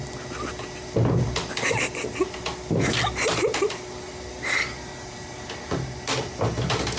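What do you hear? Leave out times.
Knocks and thuds on a wooden door as a kitten jumps and paws at a wand toy against it.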